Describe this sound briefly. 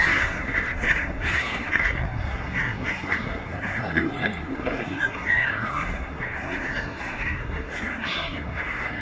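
Birds calling outdoors: many short calls in quick succession throughout, over a steady low background noise.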